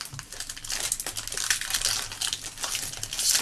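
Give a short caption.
Plastic wrapper of a Select basketball trading card pack crinkling and tearing as it is ripped open by hand.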